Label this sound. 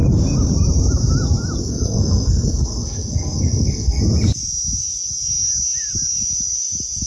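fish splash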